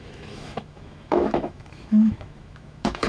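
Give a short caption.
Hands handling a Blu-ray case and its paper inserts.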